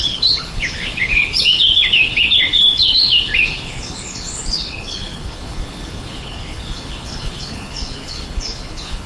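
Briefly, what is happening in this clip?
Small woodland birds chirping and calling.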